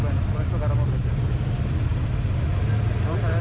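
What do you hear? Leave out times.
Can-Am side-by-side UTV's engine running as it drives off, a steady low rumble.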